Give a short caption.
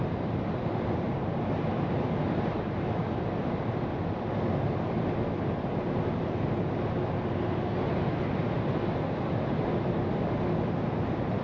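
Scania P410 car-carrier truck driving at a steady speed: a continuous, even rush of tyre, wind and engine noise heard from inside the cab.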